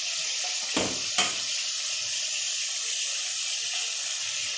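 Chicken breast pieces sizzling steadily in hot oil in an aluminium kadhai, with chilli powder and turmeric just added. There are two short knocks a little after a second in.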